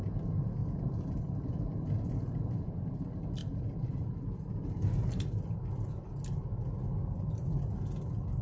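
Steady low rumble of a car's engine and tyres heard from inside the cabin while driving, cutting to silence briefly just after the start and again just before the end.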